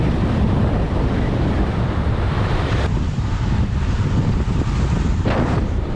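Strong wind buffeting an action camera's microphone while snowkiting on skis at speed, a loud steady rumble with a noisy hiss over it. A brief louder burst of hiss comes about five and a half seconds in.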